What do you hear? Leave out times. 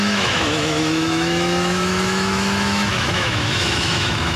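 Motorcycle engine accelerating through the gears.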